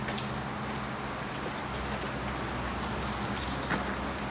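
Insects, crickets by the sound of it, trilling in a steady, even high tone, with a faint click near the end.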